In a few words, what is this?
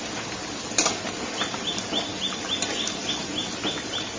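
stirring spoon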